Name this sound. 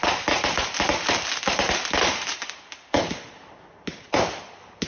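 fireworks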